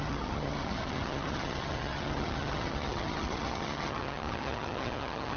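Ocean swell surging and washing over granite rocks below, with wind buffeting the microphone. The wash swells louder near the end.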